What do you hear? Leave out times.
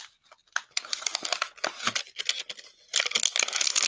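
Thin clear plastic packaging bag crinkling and tearing as it is pulled open by hand.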